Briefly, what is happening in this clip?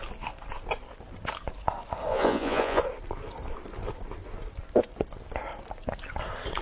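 Close-miked eating: one person's mouth clicks, wet chewing and lip smacking as she bites into and eats a soft snack.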